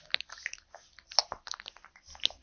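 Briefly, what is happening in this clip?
Fingers massaging the slick, oiled face of a mannequin head close to the microphone.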